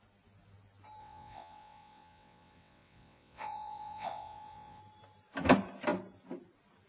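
A doorbell rings twice, first a short ring and then a longer one. A few sharp clicks and knocks follow as the door is opened.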